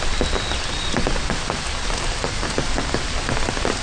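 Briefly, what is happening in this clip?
Steady rain falling.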